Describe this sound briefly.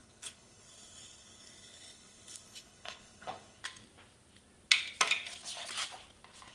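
Cardstock pieces being handled on a cutting mat: scattered sharp taps and short scratchy rustles as the paper is lifted, slid and pressed down, with a pen-like tool worked along the edges.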